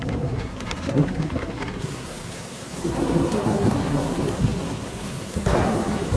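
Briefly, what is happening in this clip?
Rain falling steadily with several low rolls of thunder.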